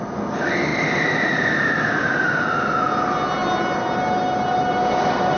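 681-series limited express electric train starting to pull out, its traction motors giving a whine that slides slowly down in pitch and then settles into a steady tone.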